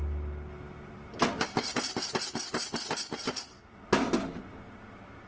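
Unroasted coffee beans rattling in a lidded saucepan as it is shaken over the burner: a rapid clatter for about two seconds starting a second in, then one brief shake. The beans are in the early drying stage of the roast, before they colour.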